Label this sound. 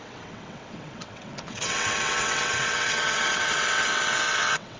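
TIG welder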